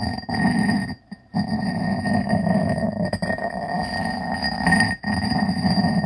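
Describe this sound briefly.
Glazed ceramic lid twisted and rubbed round on the rim of a ceramic jar.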